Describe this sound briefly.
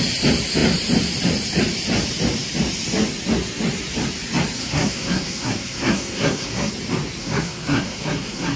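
Steam locomotive, L&YR 0-6-0 No. 52322, working hard up a 1 in 36 gradient with a train of coaches, its exhaust beating in a fast, steady rhythm.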